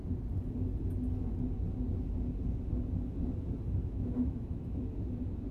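Tokyo Metro Yurakucho Line subway train running between stations in the tunnel, heard from inside the car: a steady low rumble with a faint steady hum beneath it.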